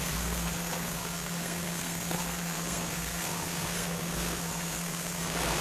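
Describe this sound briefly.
Steady low hum of operating-room arthroscopy equipment.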